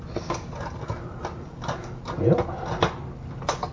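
Light, irregular clicks and taps of a bird feeder's wire cage, spring and lid being handled and fitted back together by hand, about half a dozen small knocks.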